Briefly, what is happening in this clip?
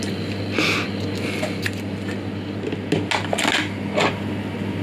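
Hands handling small plastic parts on a tabletop.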